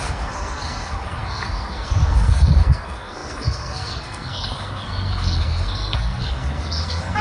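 Small birds chirping here and there, with a short pitched call near the end, over a low rumble of wind on the microphone that swells for a moment about two and a half seconds in.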